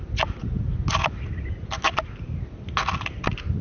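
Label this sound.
knocks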